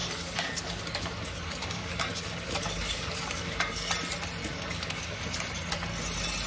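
Effervescent tablet tube filling machine running: a steady mechanical hum with scattered light clicks and clinks as tablets and plastic tubes move through it.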